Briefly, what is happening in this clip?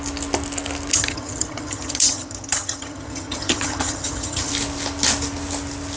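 Plastic packaging of a Blu-ray case being handled and opened: irregular crinkling with sharp crackles.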